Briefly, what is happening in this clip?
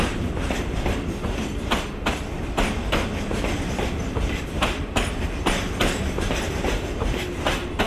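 A train of Hoki 10000 coal hopper wagons rolling past, the wheels clicking over the rail joints in a steady clickety-clack over a low rumble.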